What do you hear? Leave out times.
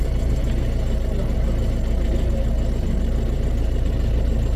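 Safari vehicle's engine running with a steady low rumble, heard from inside the vehicle.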